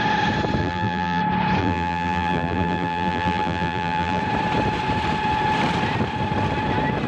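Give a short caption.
Riding noise inside an open three-wheeled auto-rickshaw on the move: continuous road and wind noise with frequent knocks and rattles from the frame, under a steady high-pitched whine that holds one pitch throughout.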